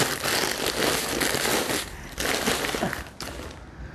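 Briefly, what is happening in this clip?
Clear plastic grocery packets of grain and a shopping bag crinkling and rustling as they are handled and pulled out of the bag.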